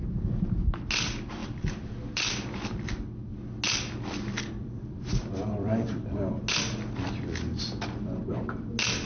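Press photographers' still-camera shutters clicking several times at irregular intervals, a second or two apart, during a posed photo, over a low room murmur.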